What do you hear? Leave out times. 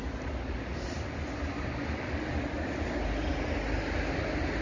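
Container freight train hauled by an electric locomotive approaching along the line: a steady rumble that grows slowly louder.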